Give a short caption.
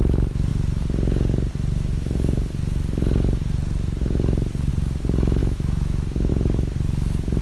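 Long-haired domestic cat purring steadily.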